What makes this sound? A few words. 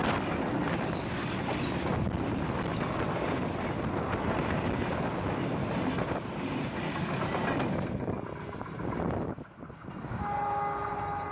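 passenger train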